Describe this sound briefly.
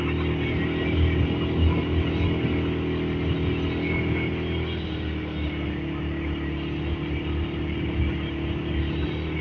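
Motorcycle engine running at a steady pace while riding.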